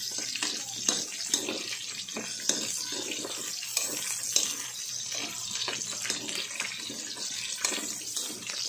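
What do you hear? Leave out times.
Cubed pork belly sizzling in its own rendering fat in a metal wok: a steady hiss with frequent sharp pops and clicks as a metal spatula scrapes and turns the pieces against the pan.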